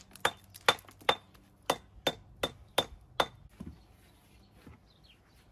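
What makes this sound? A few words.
hammer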